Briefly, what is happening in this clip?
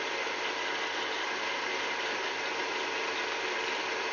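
Drill press running steadily, its bit cutting into a rusty Hart Parr tractor carburettor body.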